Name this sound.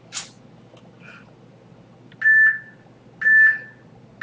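interval timer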